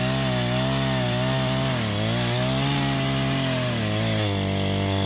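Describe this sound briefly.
Petrol chainsaw running hard and cutting wood, its engine pitch wavering up and down as the chain bites.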